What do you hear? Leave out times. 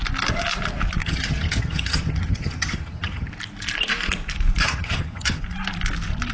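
Three kittens crunching dry cat kibble from an enamel plate, close up: a dense, continuous patter of small crunches and clicks, with a few dull low thumps.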